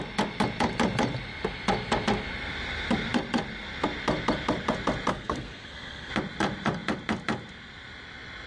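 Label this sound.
tapping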